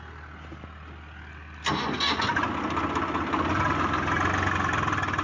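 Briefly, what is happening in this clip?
A low steady hum.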